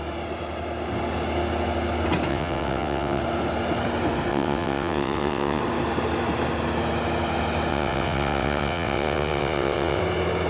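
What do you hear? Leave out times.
Electric drive motors of a Huina 1550 radio-controlled excavator working its boom, arm and bucket.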